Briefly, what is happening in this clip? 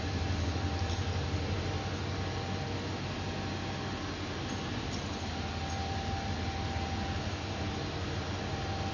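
Steady low machine drone of commercial kitchen equipment.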